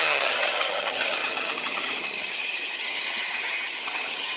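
A chainsaw engine revving and then winding down, its pitch falling over about the first second. A steady noisy din follows.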